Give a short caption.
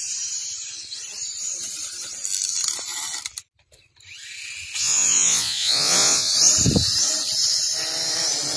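Small quadcopter drone's electric motors and propellers whining, the pitch wavering up and down as it flies.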